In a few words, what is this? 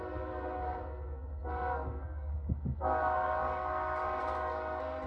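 train horn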